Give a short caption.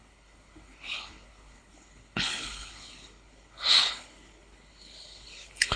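A person's faint breathing and sighs close to a microphone: about five separate short breaths.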